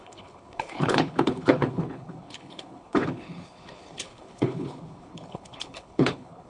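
Brass cartridges clicking and clinking as they are loaded by hand into a revolver's open cylinder: sharp metallic clicks, a quick flurry about half a second in, then single clicks every second or so.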